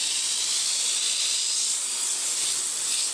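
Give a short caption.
A jet of water spraying onto the aluminium fins of a split-type air conditioner's indoor evaporator coil, a steady hiss with a few brief dips as the spray moves across the coil.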